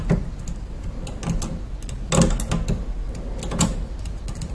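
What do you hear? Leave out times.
A metal transfer tool and the latch needles of a domestic knitting machine clicking as stitches are moved by hand.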